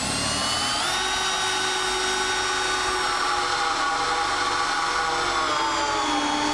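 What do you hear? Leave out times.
Cordless drill with a step drill bit boring a hole through a wooden truck bed board.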